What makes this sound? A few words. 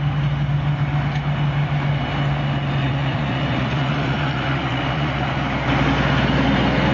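farm machinery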